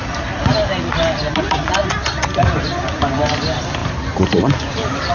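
A quick run of sharp knocks and taps about one and a half seconds in, with voices talking in the background and a short spoken word near the end.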